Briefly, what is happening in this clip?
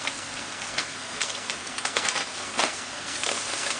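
Chicken and vegetables for sweet and sour chicken sizzling in a frying pan: a steady frying hiss.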